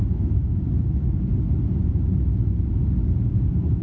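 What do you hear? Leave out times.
Steady low rumble of an airliner's engines and rushing air heard inside the cabin during the descent on final approach.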